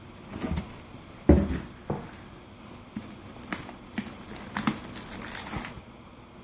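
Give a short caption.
Cardboard packaging being opened.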